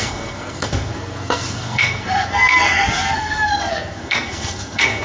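Heavy butcher's knife chopping goat meat on a wooden chopping block: seven sharp knocks at irregular intervals of about half a second to a second. A rooster crows once, for about a second, in the middle.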